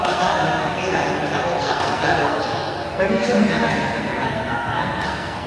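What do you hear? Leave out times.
Indistinct talking with no words picked out.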